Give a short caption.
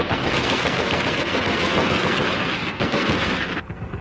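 A jeep-mounted heavy machine gun firing rapid automatic fire in three long runs.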